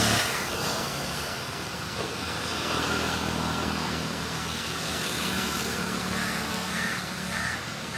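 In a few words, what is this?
traffic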